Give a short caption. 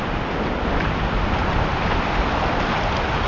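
Ocean surf washing in over a shallow beach in a steady rush, with wind rumbling on the microphone.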